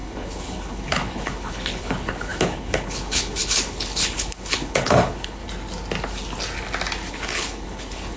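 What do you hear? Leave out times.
Scattered clicks, taps and scrapes of a knife cutting and peeling boiled bamboo shoots against a plate.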